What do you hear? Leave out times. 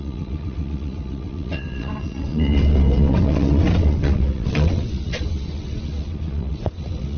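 Choshi Electric Railway train heard from inside the car.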